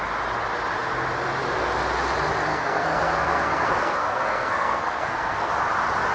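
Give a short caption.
Jet engines of an Airbus A320-family airliner running loudly as it touches down and rolls out along the runway, a steady rushing roar that swells and eases slowly.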